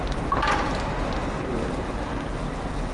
Street, Mall, Aarau, Schweiz - Kasinostrasse
Voices, a plane and other noises in front of a mall at Kasinostrasse.